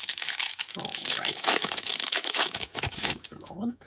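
A Topps Stadium Club card pack's plastic wrapper being torn open and crinkled in the hands: a dense crackling of many small clicks lasting about three seconds.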